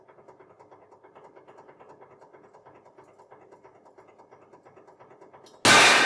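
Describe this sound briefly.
Hydraulic press running with a faint hum and fast flutter as it loads a titanium bolt in tension.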